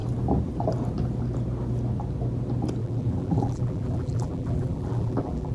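A dog chewing quietly: faint, scattered small clicks and mouth noises.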